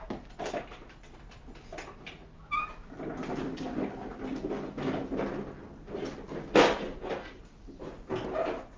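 Clatter and knocks as a homemade Tesla coil is lifted and moved away, with brief squeaks and a sharp knock about six and a half seconds in.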